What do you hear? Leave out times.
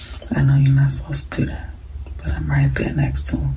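A woman talking in a low, hushed voice, in short phrases with pauses between them.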